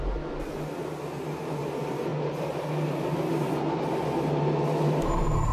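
Airbrush spraying paint: a steady hiss that thins out briefly three times, over a low steady hum.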